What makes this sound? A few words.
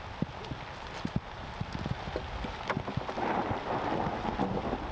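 rain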